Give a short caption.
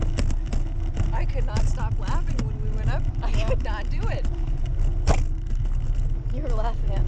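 Wind buffeting a camera microphone high on a parasail, a steady low rumble with faint voices through it now and then.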